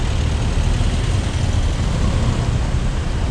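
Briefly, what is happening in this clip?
Sports car engines idling amid street traffic, a steady low rumble.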